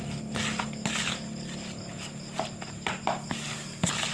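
Plastic spatula stirring and scraping a damp, crumbly fish-bait mix in a plastic bowl, with irregular scrapes and taps against the bowl's side over a faint low hum.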